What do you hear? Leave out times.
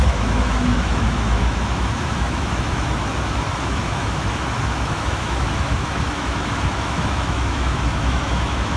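Ferry boat's engines running with a steady low drone under a rush of wind and water, heard from the open deck.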